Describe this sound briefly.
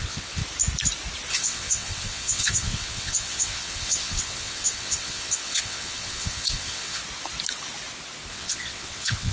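Eating steamed shrimp: chewing, with scattered sharp clicks as the shrimp shells are cracked and peeled by hand.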